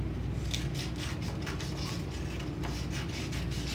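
Scissors snipping through folded paper along a crease, a quick run of short snips starting about half a second in. A steady low hum sits underneath.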